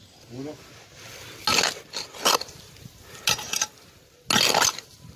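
A metal hoe blade striking dry, stony soil: about four sharp clinking strikes roughly a second apart as the ground is dug out.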